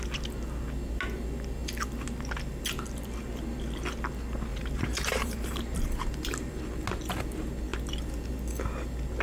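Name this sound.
chewing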